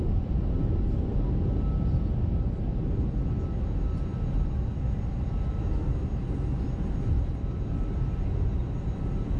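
Airbus A321LR airliner with its engines running: a steady low rumble with a faint high whine over it.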